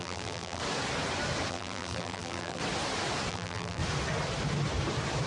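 Steady rushing of floodwater pouring into a flooded room, with a few low thumps near the end.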